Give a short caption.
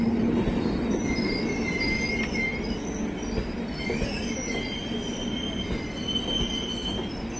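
Indian Railways diesel locomotives led by a WDP4D and their train passing close by.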